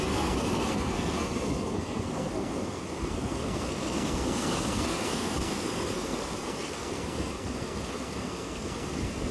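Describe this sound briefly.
Ocean surf breaking on a beach: a continuous rush of waves that swells louder now and then as breakers come in.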